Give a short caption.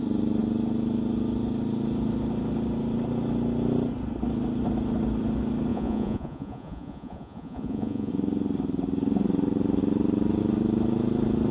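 2019 Honda CB500X's parallel-twin engine through a Mivv Suono aftermarket exhaust, heard from the rider's seat while riding.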